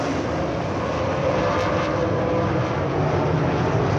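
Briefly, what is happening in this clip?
A field of USAC Silver Crown race cars running together on a dirt oval, several engines overlapping in a loud continuous drone whose pitch keeps rising and falling as the cars go through the turns.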